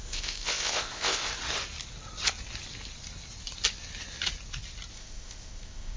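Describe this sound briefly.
Wood campfire crackling.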